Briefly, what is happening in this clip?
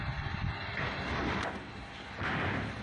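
Oven door and wire racks of a freestanding cooking range being handled and shut.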